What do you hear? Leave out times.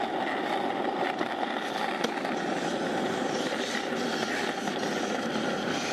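Skateboard wheels rolling on concrete, with the sharp snap of board pops and clacks of landings now and then.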